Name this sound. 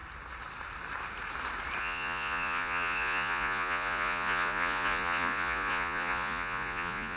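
applause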